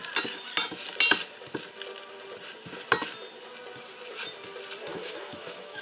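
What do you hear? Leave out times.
Grated potato hash brown sizzling in oil in a cast iron skillet, with a metal spatula scraping and clicking against the pan as it is worked under the hash brown.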